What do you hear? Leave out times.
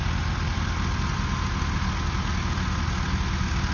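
Tractor-driven wheat thresher running steadily: the tractor engine's low drone under the thresher's hum.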